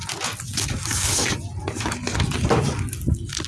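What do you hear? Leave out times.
Paper sketch being peeled and torn off an engraved acrylic sheet: irregular rustling, crinkling and tearing, with scattered clicks and taps as the sheet is handled.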